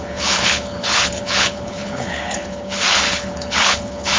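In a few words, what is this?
sponge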